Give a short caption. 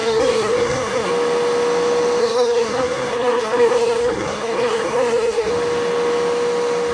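Bissell Little Green ProHeat portable spot cleaner's suction motor running with a steady whine and rushing air, the hose tool sucking up water from the carpet in dry-only mode, without spraying.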